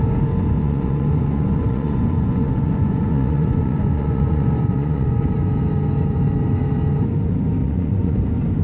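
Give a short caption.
Steady cabin roar of an Airbus A319 on approach, from its twin engines and the airflow over the fuselage, with a steady hum throughout.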